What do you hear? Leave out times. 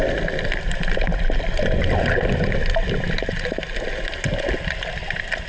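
Water sloshing and gurgling heard through a camera held underwater, muffled, with a low rumble and many scattered small clicks and crackles.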